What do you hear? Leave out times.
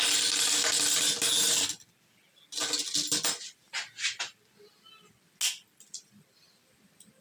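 Glass bangles jangling and clinking together as a handful is shaken, with shorter bursts of clinking after.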